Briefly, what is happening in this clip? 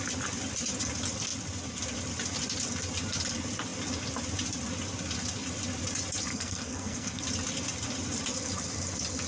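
Fish and vegetable broth boiling in a pot: a steady bubbling hiss with scattered small pops, and light knocks of a wooden spoon stirring.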